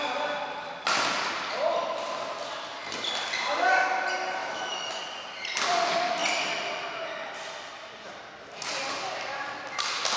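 Badminton rally: a string of sharp racket strikes on the shuttlecock, one every one to three seconds, echoing in a large hall, with shoes squeaking on the court floor between the hits.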